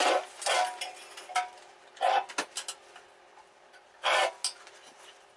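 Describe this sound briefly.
Metal hand tools clinking and scraping against the furnace blower's sheet-metal housing and motor mount brackets while the motor is fastened in place.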